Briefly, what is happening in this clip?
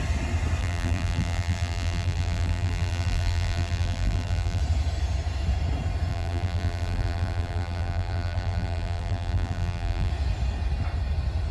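Union Pacific freight train of EMD SD40 diesel locomotives and covered hopper cars rolling past and drawing away, a steady low rumble of engines and wheels on the rails.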